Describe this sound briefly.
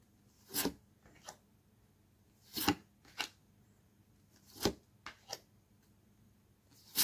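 Paper postcards being handled one by one, slid off a stack and laid on a pile.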